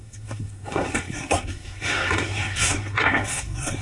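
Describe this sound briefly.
Paper pages of a paperback book rustling and flapping as they are leafed through, with soft handling clicks.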